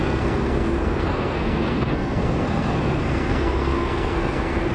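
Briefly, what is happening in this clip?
Go-kart engine running at racing speed, heard onboard from the kart itself, its pitch rising and falling as the throttle is worked through corners and straights.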